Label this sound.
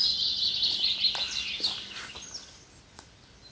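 bird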